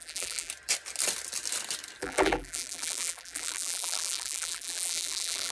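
Plastic wrapping crinkling and tearing in irregular crackles as it is pulled off a metal part of a ring stretcher/reducer.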